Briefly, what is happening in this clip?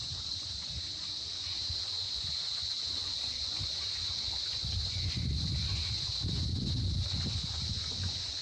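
Cicada singing: a continuous, high-pitched buzz without breaks.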